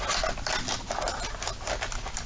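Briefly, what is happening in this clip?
A sealed trading-card hobby box being torn open by hand.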